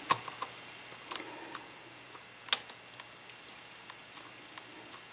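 Light, scattered metallic clicks of a lock pick and tension wrench working the pins of a five-pin CES Euro cylinder during single-pin picking, with one sharper click a little before the middle.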